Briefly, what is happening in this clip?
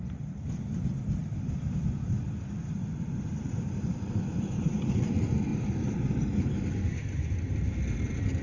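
A tram passing along the track and pulling away.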